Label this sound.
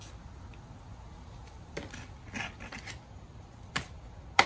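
bamboo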